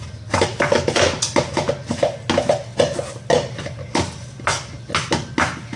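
Plastic rice paddle knocking and scraping against a metal pot in quick irregular strokes, about three or four a second, starting about half a second in, as freshly cooked rice is broken up for fried rice.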